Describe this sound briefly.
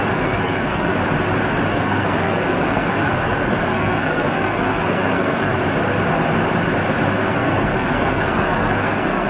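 Steady, even background noise with no distinct events, the level constant throughout.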